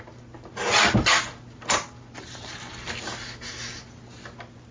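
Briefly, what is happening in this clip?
Sheets of printed paper being handled and slid over one another on a cutting mat.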